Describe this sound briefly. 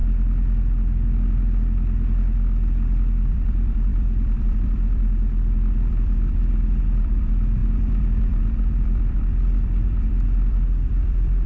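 Motorcycle cruising at a steady speed: an even engine note with a deep, steady rumble, no change in revs.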